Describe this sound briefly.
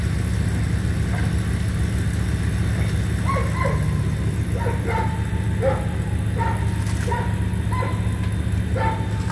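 An engine idling steadily.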